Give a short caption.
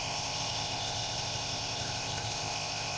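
Model chairlift running: its small electric drive motor and the haul cable turning over the tower's sheave wheels make a steady whir over a constant low hum.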